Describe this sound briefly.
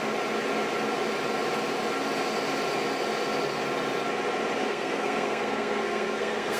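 Metal lathe running steadily while rough-turning a steel bar, its spinning chuck and drive giving a constant whine of motor and gears.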